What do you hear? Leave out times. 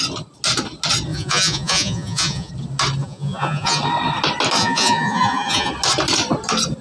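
Spoons and forks clinking and scraping against plates as two people eat, a quick irregular run of sharp clicks.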